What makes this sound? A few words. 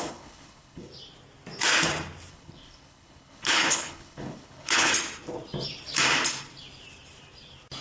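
miter saw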